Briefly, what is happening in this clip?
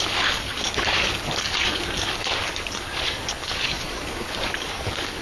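Footsteps and running dogs' paws rustling and crunching through dry fallen leaves and bracken.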